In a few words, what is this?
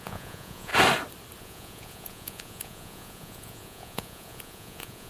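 campfire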